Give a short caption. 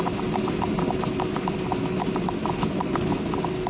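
Steady drone of a moving vehicle heard from inside the cab.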